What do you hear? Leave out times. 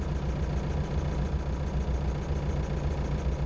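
MB Trac 800 tractor's four-cylinder diesel engine idling steadily.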